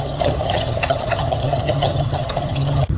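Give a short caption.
Fast, uneven mechanical clatter from a running machine.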